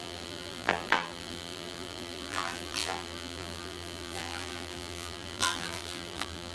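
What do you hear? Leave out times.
Metal ladle clinking and scraping against a steel cooking pot of boiling water, in irregular sharp knocks over a steady background hiss.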